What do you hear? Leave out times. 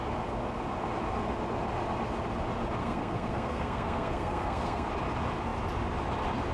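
Interior running sound of an Odakyu 3000 series electric train under way: the steady hum and whine of its Mitsubishi IGBT VVVF inverter and traction motors over the rumble of wheels on rail.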